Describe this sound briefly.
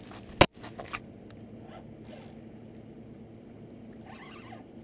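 Steady low hum of a boat motor.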